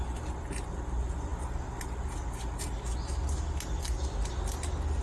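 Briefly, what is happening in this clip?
A prairie dog crunching and gnawing on watermelon rind: quick, irregular crisp crunches with pauses between bites, over a steady low hum.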